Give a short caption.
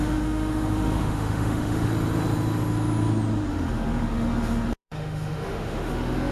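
Alexander Dennis Enviro200 single-deck bus heard from inside the saloon while on the move: the diesel engine runs under road noise and interior rattles.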